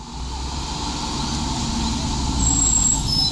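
Road traffic: a vehicle running close by, a steady rumble with hiss that cuts in suddenly, with brief faint high squeals about two and a half seconds in.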